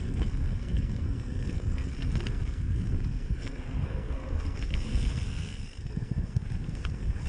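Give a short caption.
Wind rushing over the microphone and the rumble of a mountain bike's tyres rolling fast over bumpy grass, with a few short sharp rattles.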